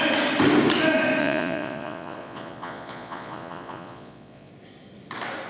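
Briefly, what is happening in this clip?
Table tennis rally: the plastic ball clicks off bats and table in quick succession.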